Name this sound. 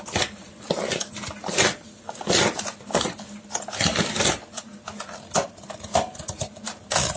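hand mixer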